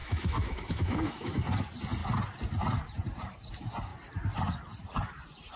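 Hoofbeats of a horse cantering on a soft sand arena surface: a rhythmic run of dull thuds that grows fainter as the horse moves away.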